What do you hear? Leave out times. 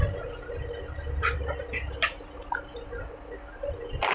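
Light clicks and scratchy handling sounds of a plastic instrument cluster and its circuit board being taken apart.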